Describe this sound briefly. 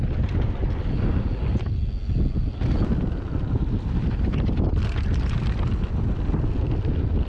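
Mountain bike ridden fast down a dirt trail, heard from a camera on the rider: heavy wind buffeting on the microphone, tyres rolling over dirt and gravel, and frequent clicks and knocks as the bike rattles over bumps.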